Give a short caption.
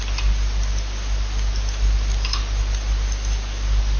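Computer mouse clicking: several short, sharp clicks spaced irregularly over a steady low hum.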